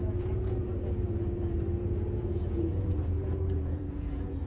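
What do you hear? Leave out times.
Diesel drivetrain of a 2006 New Flyer D40LF city bus heard from inside the cabin.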